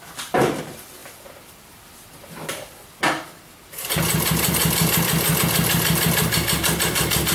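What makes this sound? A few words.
sewing machine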